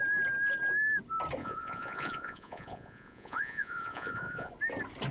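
A person whistling a slow tune: a high note held for about a second, then lower notes with a slight wobble, and a second phrase of a rising note and a held lower note about three seconds in.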